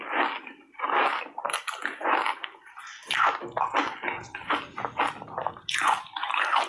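Crunchy foam ice coated in matcha and milk powder being bitten and chewed, with irregular crunches several times a second.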